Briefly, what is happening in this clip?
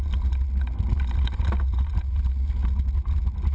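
Riding noise picked up by a stem-mounted GoPro HD on a mountain bike descending a dirt trail: a steady deep rumble from wind and tyres on the dirt, with frequent small rattles and knocks from the bike over bumps.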